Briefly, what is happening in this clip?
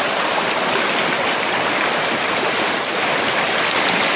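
Shallow, fast river rushing and splashing over rocks, a steady dense rush of water.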